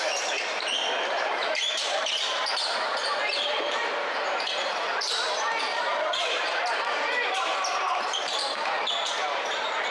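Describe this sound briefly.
Indoor basketball game: a basketball bouncing on a hardwood court amid a steady mix of players' and spectators' voices, all echoing in a large hall.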